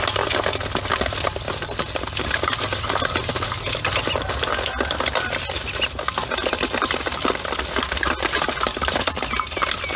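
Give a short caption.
Ducklings crowded in a bowl: a steady patter of small scratches and clicks from their feet and bills, with faint peeping.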